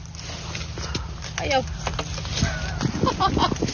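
People talking and laughing briefly, a short burst about one and a half seconds in and more laughter near the end, over a steady low rumble.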